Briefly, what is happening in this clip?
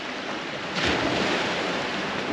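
Small waves breaking and washing up a pebble beach.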